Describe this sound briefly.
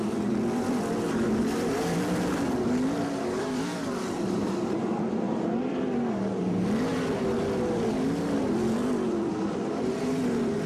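A pack of winged sprintcars racing on a dirt oval, several V8 engines revving up and easing off as they go through the turns, their pitches rising and falling over one another.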